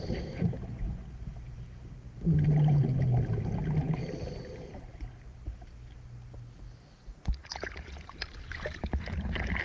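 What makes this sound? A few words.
scuba bubbles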